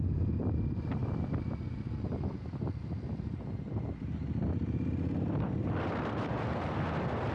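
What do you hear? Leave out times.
Triumph Scrambler 900's parallel-twin engine running under a heavy rush of wind on the microphone while riding.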